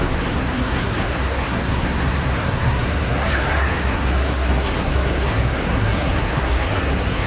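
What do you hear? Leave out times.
Low, steady diesel rumble of a CAF diesel-hydraulic multiple unit pulling away and receding, under an even broad hiss.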